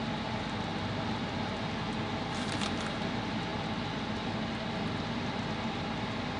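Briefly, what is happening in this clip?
Steady whirring rush of a kitchen fan.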